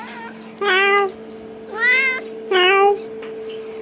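Orange tabby cat meowing: a faint short meow at the very start, then three loud meows about a second apart, the middle one rising in pitch. A steady electrical hum runs underneath.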